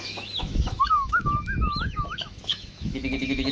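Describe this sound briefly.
Chickens clucking as they come out of the coop.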